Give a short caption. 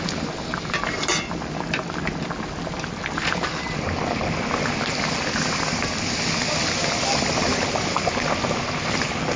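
Potato curry boiling in a large iron kadai, a steady bubbling with many small pops.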